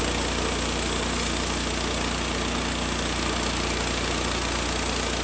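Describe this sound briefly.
Woodland Mills HM126 portable bandsaw mill running its first cut: the engine runs steadily under load with a broad hiss of the band blade cutting through a pine log.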